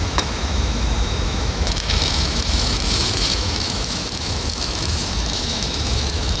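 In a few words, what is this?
welding arc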